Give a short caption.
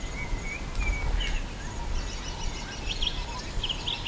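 Bush birds calling.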